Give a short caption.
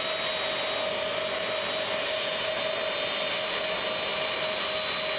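Lockheed C-5 Galaxy's four turbofan engines running at taxi power.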